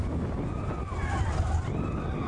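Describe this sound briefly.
Roller coaster mine train running along its track: a loud, steady rumble with wind rushing over the microphone.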